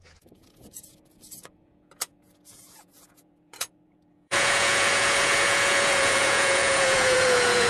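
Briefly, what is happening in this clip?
Belt grinder grinding a steel falchion blade.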